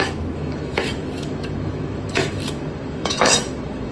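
Sharp knocks and clatters of a chef's knife and hands on a plastic cutting board while an anglerfish is cut up: four hits, the last a longer clatter near the end, over a steady low hum.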